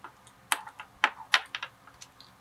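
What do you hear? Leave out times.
Irregular small clicks, taps and thread rustles from hand-stitching a leather leash with waxed thread: the thread pulled through the leather and the metal snap hook knocked as it is handled.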